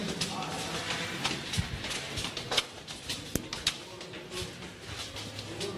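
Bustle of a crowd: indistinct voices under a run of irregular sharp clicks and knocks, the sharpest few coming about three to four seconds in.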